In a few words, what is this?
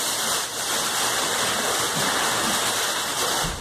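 plastic wrap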